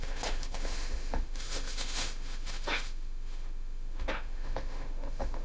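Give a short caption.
Hands opening a cardboard hobby box of trading cards and crinkling and tearing the pack's wrapper, in scattered rustles, rips and small clicks.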